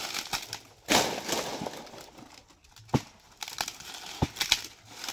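Dry palm fronds and leaf sheaths crackling and rustling as they are pulled apart by hand, with a loud rustle about half a second in and several sharp snaps later on.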